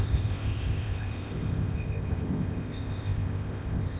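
Steady low rumble of room noise with faint high tones, without speech or clear single events.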